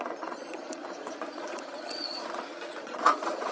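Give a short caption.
Copper enamelled wire coils rustling, scraping and squeaking as they are worked by hand in the steel stator of a WEG three-phase motor being rewound. Irregular small clicks run over a steady hum.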